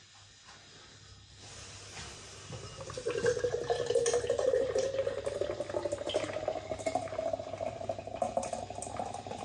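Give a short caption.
A widget can of draught stout cracked open with two short loud hisses.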